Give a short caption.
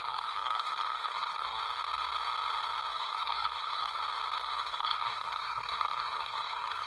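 Geiger counter's audio clicking so fast over pitchblende uranium ore, at over 125,000 counts per minute, that the clicks merge into a dense, steady crackling hiss.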